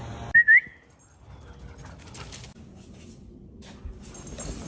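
A German Shorthaired Pointer puppy gives a brief high whine that rises in pitch, about half a second in. Afterwards there are faint soft rustles and scratches as it moves about on a cushioned dog bed.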